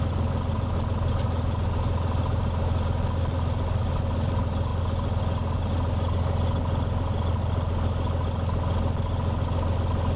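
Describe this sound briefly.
Cessna 182's six-cylinder piston engine and propeller running steadily at low taxi power, heard from inside the cockpit as a deep, constant drone.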